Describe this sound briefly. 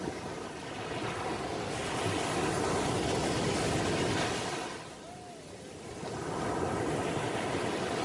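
Small waves breaking on a sandy beach and washing up the shore. The surf rises and falls again and again as each wave comes in and drains back.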